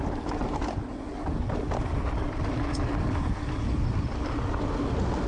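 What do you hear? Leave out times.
Mountain bike running fast down a dirt trail: wind rushing over the camera microphone, with a low rumble from the tyres and a constant clatter of small knocks from the bike.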